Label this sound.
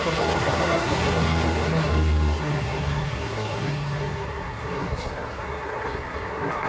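train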